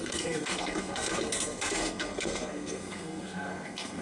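Clanks and knocks of the Ninja Foodi's metal cooking basket being gripped with silicone grips and lifted out of its inner pot. The sharp knocks come in a quick run over the first two and a half seconds, then it goes quieter.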